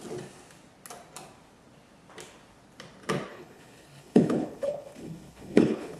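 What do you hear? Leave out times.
Robertson screwdriver driving the mounting screws of a single-pole light switch into its wall box: scattered small metal clicks and scrapes.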